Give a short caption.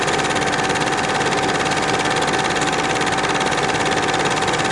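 8 mm film projector running: a steady mechanical whir with a constant tone.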